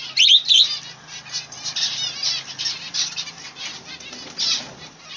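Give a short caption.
A flock of budgerigars chattering and warbling nonstop, a dense stream of short high chirps.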